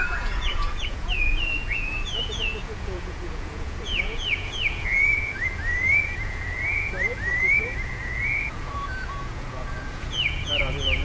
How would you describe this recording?
BIRDS - sound installation by Ludomir Franczak during Survival 2011